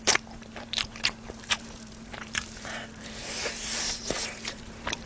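Close-up eating sounds of someone biting and chewing saucy grilled meat: scattered wet mouth clicks and smacks, with a longer spell of wet chewing noise about three to four seconds in. A faint steady hum runs underneath.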